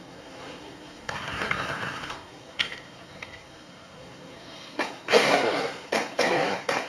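Handling noises: a rustle about one and a half seconds in, a sharp click, then a quick run of short clattering, scraping bursts over the last three seconds.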